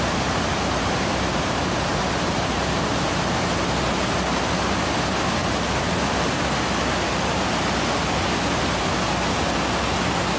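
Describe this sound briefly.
Heavy water rushing steadily, an even unbroken noise with no distinct splashes or events.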